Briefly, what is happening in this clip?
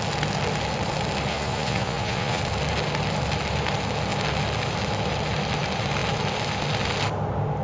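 Stick welding with a 6010 cellulose electrode at 80 amps.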